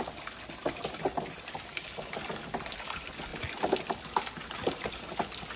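Water trickling and splashing, with many small irregular drips and splashes. A short high chirp sounds three times, about a second apart, in the second half.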